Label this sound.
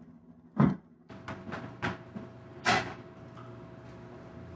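breakage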